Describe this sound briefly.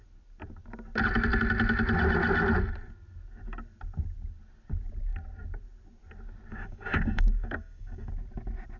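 Rotax Max 125cc two-stroke kart engine running with the kart standing still.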